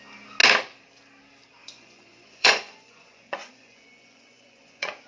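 Large kitchen knife striking down on a chopping board: two loud chops about two seconds apart, then a few lighter knocks near the end.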